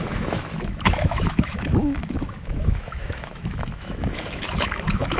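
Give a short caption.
Wind buffeting the microphone and choppy water slapping against the hull of a small fishing kayak, with scattered light knocks and clicks.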